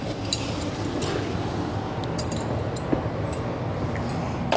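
A few light clicks, then a sharper metallic clink near the end: hand tools handled on a concrete shop floor, over quiet room tone.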